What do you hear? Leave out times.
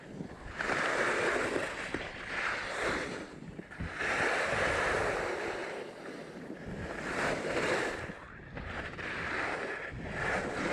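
Skis carving and scraping over packed, groomed snow.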